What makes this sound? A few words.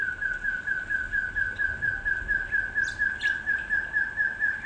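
partridge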